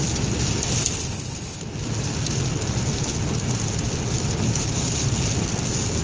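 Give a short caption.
Steady noise inside a car driving on a wet, icy highway: tyres hissing on the wet road over a low cabin rumble.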